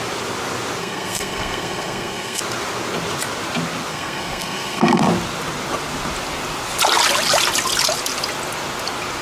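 Scissors snipping membrane off a raw mullet roe sac, a few light clicks, with water trickling in a basin. A louder knock about halfway through and a rougher burst of handling and water noise near the end.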